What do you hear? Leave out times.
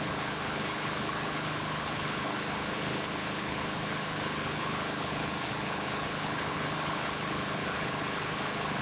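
Small single-cylinder air-cooled diesel engine running steadily at a constant speed, driving the winch of a portable construction hoist.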